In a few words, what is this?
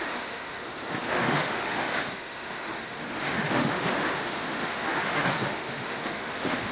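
rainstorm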